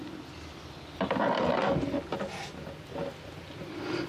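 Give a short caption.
Clear 1/4-inch plastic hose being pushed by hand onto a barbed fitting: several short bursts of plastic handling noise, rubbing and clicking.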